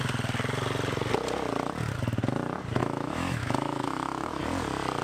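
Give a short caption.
Enduro dirt bike engines revving up and down, the pitch rising and falling in quick surges as the bikes are ridden through rough, muddy trail.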